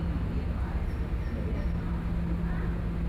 Yangmei Station - Station hall
in the Station hall, Sony PCM D50 + Soundman OKM II